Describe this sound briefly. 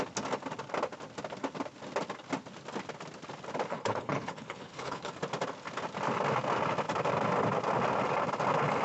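Rain in a thunderstorm.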